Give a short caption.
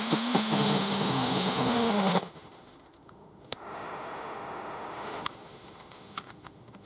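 Nico 'Speedy' ground spinner firework spinning.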